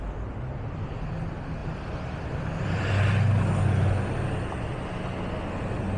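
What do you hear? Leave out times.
City street traffic.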